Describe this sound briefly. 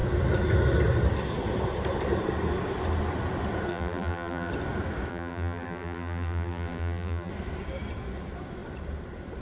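Siemens Combino low-floor tram running past on street track with road traffic.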